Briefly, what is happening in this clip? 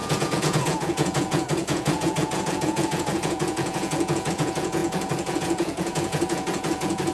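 Computerized household embroidery machine stitching.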